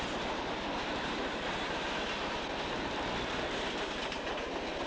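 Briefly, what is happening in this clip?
Conrail freight cars rolling past close by, steel wheels running on the rails in a steady, continuous rumble.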